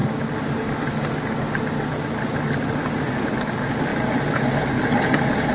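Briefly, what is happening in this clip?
Bachmann OO-gauge model GWR 4575 Class Prairie tank locomotive running slowly on a rolling road: a faint, steady motor hum, very quiet and smooth.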